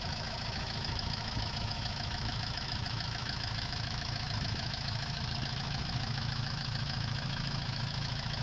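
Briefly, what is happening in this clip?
SD404 compact tractor's three-cylinder diesel engine idling steadily.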